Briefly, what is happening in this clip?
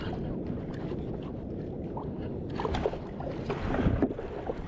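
Wind buffeting the microphone over water lapping against a plastic kayak hull.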